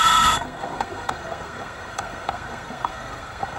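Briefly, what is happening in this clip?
One breath through a scuba diver's regulator, heard underwater.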